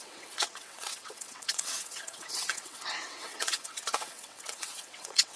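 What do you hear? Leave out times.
People eating: chewing with many small, irregular clicks and taps.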